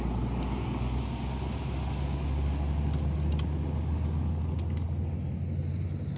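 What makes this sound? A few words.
engine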